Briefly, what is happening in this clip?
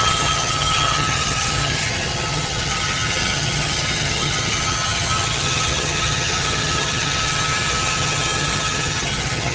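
Hand-held hair dryer blowing steadily as it dries a wet dog's coat.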